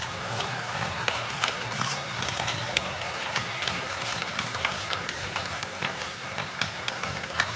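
H0-scale model SU46 diesel locomotive and passenger coach running along the track: a low steady motor hum with irregular sharp clicks from the wheels over rail joints and points.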